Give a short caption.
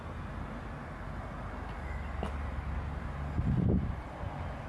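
A steady low rumble.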